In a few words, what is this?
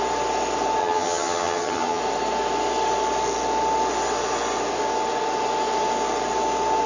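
disc sander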